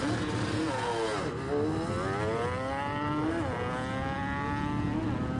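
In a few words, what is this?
car engine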